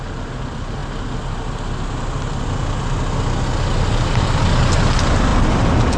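Toyota Hilux towing a single-axle caravan drives up and past. Its engine and tyre noise grow steadily louder as it nears, with a few light clicks in the last couple of seconds.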